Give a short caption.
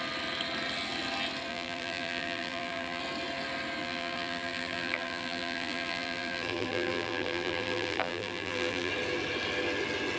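Belt-driven thickness planer running steadily, its feed rollers drawing a red meranti board through the cutter head.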